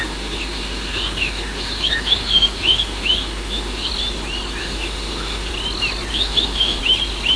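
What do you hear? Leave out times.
Nocturnal animal calls.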